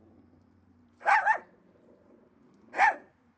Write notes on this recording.
Elroy - the famous nervous chihuahua